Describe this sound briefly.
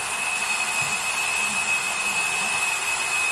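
Steady workshop machine noise.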